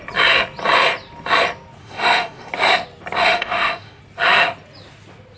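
Gears and axle of a Yamaha Mio 125's final-drive gearbox rasping as the rear axle is worked back and forth by hand: about nine rough strokes, roughly two a second, stopping about four and a half seconds in.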